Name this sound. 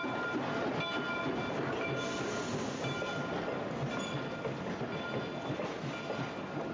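steam locomotive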